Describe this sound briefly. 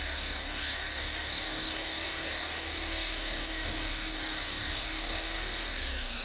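Electric orbital polisher buffing glass polish on a glass door pane.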